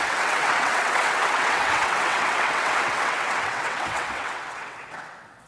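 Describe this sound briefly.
Audience applauding in a lecture hall.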